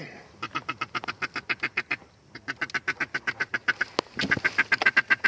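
A duck call blown close by in rapid runs of short quacks, about eight a second, in three runs with brief breaks, to bring in teal.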